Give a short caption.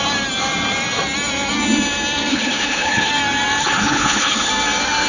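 Small electric gearmotors of an RC-converted toy excavator whining as the turntable swings the body round and the lead-screw linear actuators move the arm and bucket. The pitch shifts as the motors speed up and slow down.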